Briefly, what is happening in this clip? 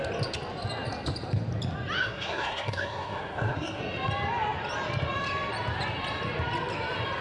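Basketball game in a large gym: players' and spectators' voices carry across the hall, with a basketball bouncing on the hardwood floor.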